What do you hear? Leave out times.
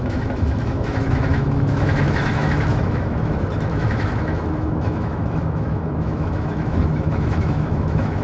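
Mercedes-Benz Citaro G articulated bus driving, heard from inside at the front: steady engine and road noise.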